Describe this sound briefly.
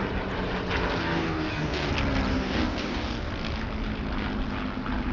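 Two Supermarine Spitfire Mk IX fighters' Rolls-Royce Merlin V12 engines running as the pair fly past in formation.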